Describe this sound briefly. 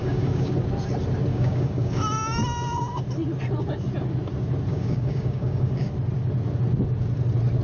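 Steady low hum of an aerial ropeway cabin running down its cable, heard from inside the cabin.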